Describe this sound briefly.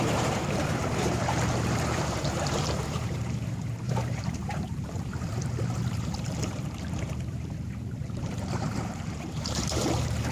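Small sea waves lapping and washing against shoreline rocks, swelling slightly now and then, over a low steady rumble.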